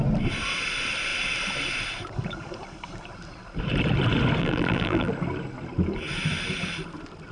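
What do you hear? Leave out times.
Scuba diver breathing on an open-circuit regulator underwater: a hiss of inhalation through the demand valve alternates with a rumble of exhaled bubbles, about five breaths in a slow, even rhythm.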